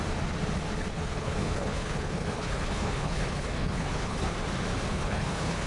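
Road noise inside a moving car's cabin: a steady low rumble of engine and tyres with wind noise over it, and a faint steady whine through the first half.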